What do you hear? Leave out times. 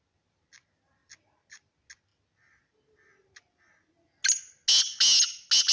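Male black francolin giving its loud, harsh call.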